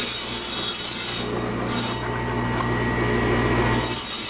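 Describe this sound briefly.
Steel sword blade held against a spinning abrasive wheel on an electric bench grinder: a steady harsh hiss over the motor's low hum, breaking off briefly several times as the blade comes away from the wheel.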